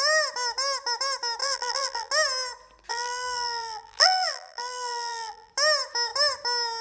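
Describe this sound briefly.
Yellow rubber chicken squeaky toy squeezed by hand over and over, each squeeze giving a pitched honking squawk that rises and falls. A few are long drawn-out honks.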